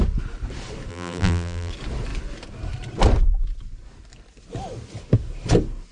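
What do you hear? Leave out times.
Clicks and knocks of someone getting into an SUV and settling in the driver's seat.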